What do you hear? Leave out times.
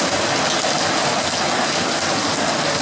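Heavy rain mixed with small hailstones falling steadily, a dense hiss peppered with fine ticks of pellets striking surfaces.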